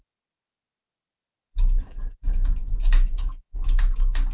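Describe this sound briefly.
Computer keyboard keys clicking in quick runs as an undo shortcut is pressed again and again to remove brush strokes.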